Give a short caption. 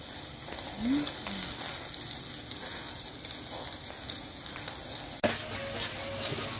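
Food frying in hot oil: a steady sizzle with frequent small crackling pops.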